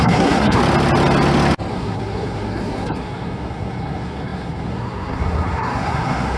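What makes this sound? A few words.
truck engine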